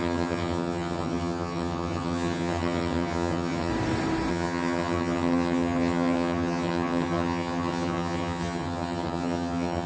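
1985 Netstal plastic injection moulding machine running steadily mid-cycle: an even machine hum with a few held tones that shift in pitch, and a small knock about eight seconds in.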